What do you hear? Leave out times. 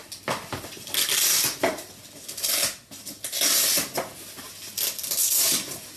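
Velcro straps of a Bugaboo Donkey 3 bassinet's fabric being ripped open one after another.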